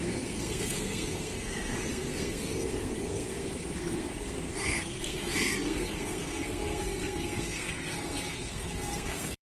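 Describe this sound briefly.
Open-air background: a steady low rumble.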